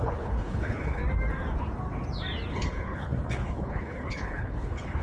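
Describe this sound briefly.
A flock of starlings calling from a tree: a busy chorus of whistles and chatter.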